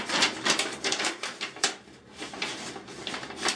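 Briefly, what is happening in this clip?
Paper and wrapper from a pregnancy test crinkling and rustling as they are handled, an irregular run of crackles and clicks.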